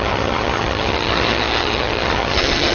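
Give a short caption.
A man breathing close to the microphone: a soft breath in.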